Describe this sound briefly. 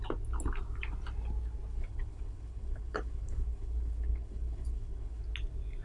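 Close-miked chewing of soft mango and dragon fruit jelly: many short wet mouth clicks.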